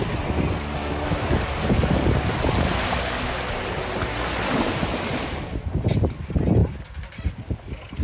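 Small wind-driven waves washing and breaking on a sandy shore, with wind buffeting the microphone. About six seconds in, the hiss of the water drops away and only a gusty low wind rumble on the microphone is left.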